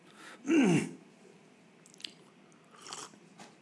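A man's short vocal sound with a falling pitch about half a second in, like a brief 'uh', followed by a few faint mouth clicks and a soft breath during a pause in speaking.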